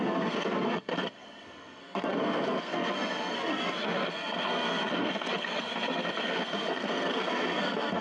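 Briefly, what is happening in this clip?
Loud crackling static from a 1968 RCA Victor tube TV's speaker.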